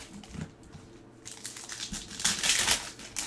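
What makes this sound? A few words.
card pack wrapper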